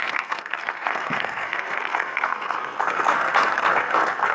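Crowd applauding, the clapping starting suddenly and going on steadily.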